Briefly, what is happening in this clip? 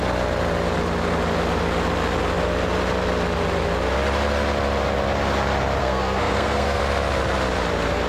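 Paramotor's two-stroke engine and propeller running in flight, its pitch rising and falling as the throttle changes.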